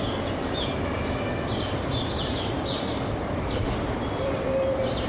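Birds chirping in quick, irregular short calls over a steady background hiss, with a lower, long drawn-out note near the end.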